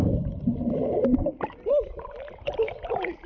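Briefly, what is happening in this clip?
Underwater sound through a submerged camera microphone: a loud, muffled rushing and rumbling of water churned by swimmers and by the carbon dioxide bubbles streaming up from dry ice.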